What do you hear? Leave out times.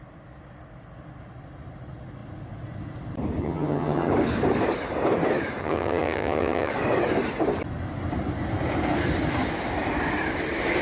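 VIA Rail passenger train led by P42DC diesel locomotives passing at speed.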